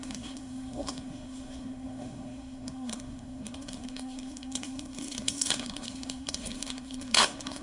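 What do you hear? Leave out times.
Foil wrapper of a Bowman Platinum baseball-card pack being torn open and crinkled by hand.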